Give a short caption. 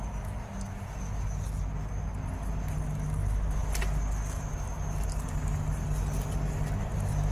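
Small electric 1/18-scale RC rock crawlers running as they creep over rocks and gravel, over a steady low rumble, with a few sharp clicks of the trucks knocking against stone.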